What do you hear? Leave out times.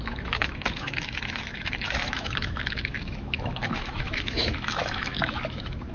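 Shallow seawater splashing and sloshing as people wade and work a hand net in it, a run of short splashes over a steady low rumble.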